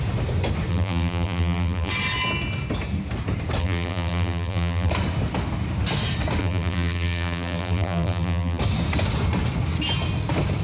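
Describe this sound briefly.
CSX freight train of covered hopper cars rolling past: steady sound of steel wheels on rail, with repeated clacks and high squeals that come and go, metal on metal as the wheels take the curve.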